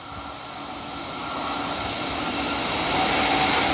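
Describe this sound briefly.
EF65 electric locomotive hauling a long container freight train past at speed.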